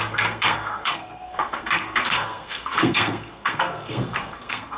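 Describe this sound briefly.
Bolts being fitted and tightened by hand into the sheet-metal rails of an industrial sewing machine stand: irregular metallic clicks, taps and scrapes of metal parts being handled.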